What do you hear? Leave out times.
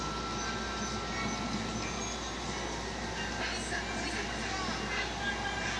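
Steady air-conditioner noise filling the room.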